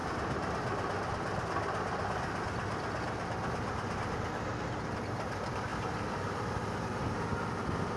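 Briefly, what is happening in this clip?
New Holland 1530 combine harvester running steadily while harvesting: its engine together with the rattle of the cutting and threshing machinery.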